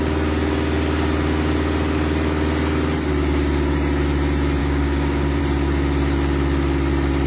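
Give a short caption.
Workboat engine running steadily under load while a high-pressure water jet blasts piles of shellfish seed off the deck, with a continuous hiss of spray over the engine.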